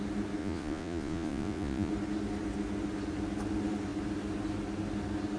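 A steady machine hum with two low droning tones that does not change.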